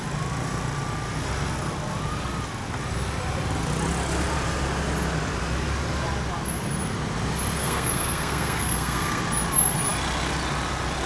Qingshui St., Tamsui Dist., New Taipei City - Walking through the traditional market
Walking through the traditional market, The traffic sounds
Binaural recordings
Sony PCM D50 + Soundman OKM II
Tamsui District, New Taipei City, Taiwan, April 2012